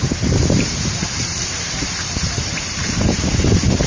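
Water splashing and sloshing as a child swims in a pool, mixed with low, irregular rumbling from wind on the microphone that grows louder near the end.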